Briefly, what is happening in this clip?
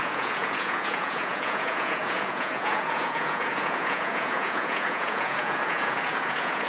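Steady applause from an audience, with a few faint voices heard through it.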